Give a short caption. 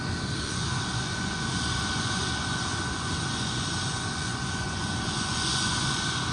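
MD900 Explorer helicopter's turboshaft engines and rotor running steadily, a constant turbine whine over a broad rushing rotor noise.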